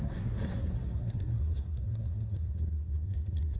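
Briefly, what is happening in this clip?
The 1970 Plymouth Duster's 440 big-block V8, heard from inside the cabin while driving, running loud and steady under throttle.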